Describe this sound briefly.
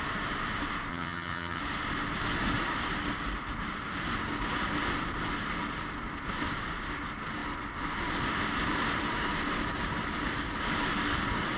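Scooter riding at road speed: steady wind rush on the microphone over the scooter's engine and road noise.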